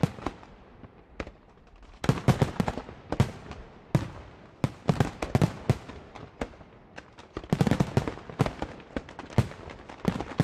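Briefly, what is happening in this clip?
Aerial fireworks shells bursting in a professional display.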